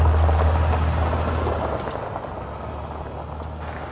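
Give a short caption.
A minivan drives past on a dirt road, its engine humming and its tyres crunching over the dirt and gravel.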